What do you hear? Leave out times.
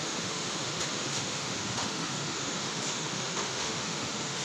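Steady rushing of a waterfall.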